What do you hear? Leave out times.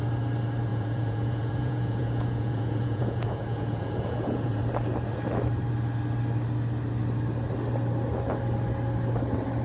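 A 2011 Gleaner R55 combine running steadily while its unloading auger pours wheat into a grain truck's trailer: an even machine drone with a strong low hum.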